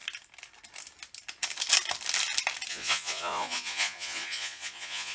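Clear cellophane packaging of a scrapbooking ephemera pack crinkling as it is opened and the die-cut pieces are pulled out. The crackles come as a quick run starting about a second in.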